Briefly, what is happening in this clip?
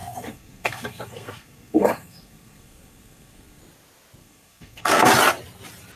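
Mostly quiet, with a few brief faint knocks and rustles of handling.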